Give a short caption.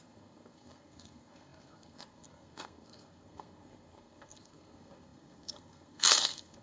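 Eating sounds of a person chewing goat satay and rice eaten by hand.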